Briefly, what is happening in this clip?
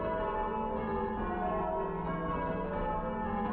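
A ring of church bells ringing full-circle in change ringing, heard loud from inside the tower's ringing chamber. The strikes follow one another in evenly spaced descending runs from the highest bell to the lowest, repeated over and over.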